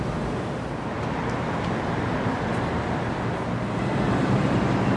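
Steady city street traffic noise. About four seconds in, a low hum grows louder, and a short high tone sounds near the end.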